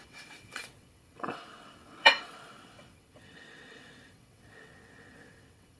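A knife cutting open a Jay's Peach Ghost Scorpion chilli pod, with a soft knock and then a sharp click about two seconds in. This is followed by a few faint, slightly whistling breaths.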